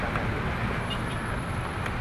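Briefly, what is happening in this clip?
Steady road traffic noise, a rumble from passing vehicles.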